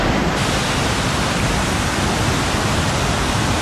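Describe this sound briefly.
Cummins Falls heard from right beneath it: a loud, steady rush of falling water with no let-up.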